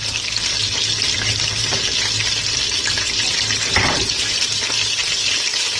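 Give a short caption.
Butter melting and sizzling in a frying pan, a steady high hiss.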